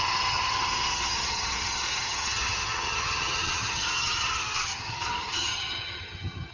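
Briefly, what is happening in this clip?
A cordless drill, its bit on the miter saw's arbor bolt, spins the saw blade up and drives it in place of the saw's own motor, giving a steady high whine.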